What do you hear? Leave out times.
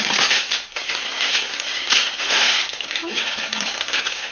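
Cardboard box and its packaging rustling and crinkling as the flaps are opened and folded clothes are lifted out: a continuous, crackly paper noise full of small sharp clicks.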